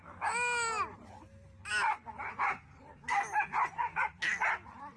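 A dog barking and yipping in quick runs of short barks, with one longer whining call that rises and falls about half a second in.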